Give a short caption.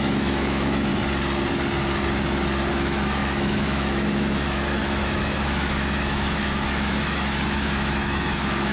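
John Deere 5045 tractor engine running steadily under load, pulling a disc harrow in four-wheel drive.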